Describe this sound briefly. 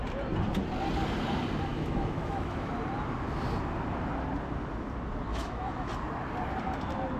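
Street traffic.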